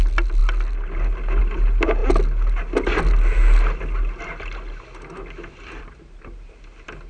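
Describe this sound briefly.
Wind buffeting the microphone of a camera mounted on a racing sailing dinghy, over water rushing and splashing along the hull, with scattered knocks and slaps.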